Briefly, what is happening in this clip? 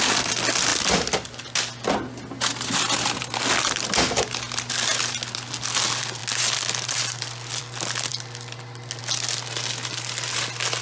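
Snack vending machine: two short beeps.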